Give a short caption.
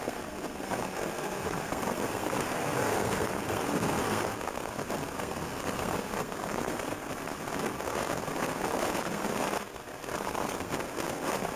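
Motor scooter riding along a road.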